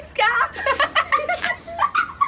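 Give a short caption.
Indistinct voices talking, words unclear.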